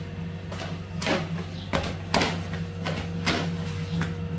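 A series of short knocks and scrapes, about seven, spaced irregularly over a steady low hum.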